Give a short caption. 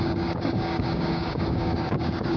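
115-series electric train running at speed, heard through an open side window.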